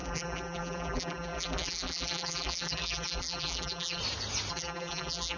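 Small birds chirping: a fast run of short, high, falling notes that starts about half a second in and thins out near the end, over a steady outdoor background.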